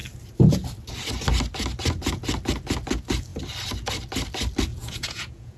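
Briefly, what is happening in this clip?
A paper paint cup knocked down on a table.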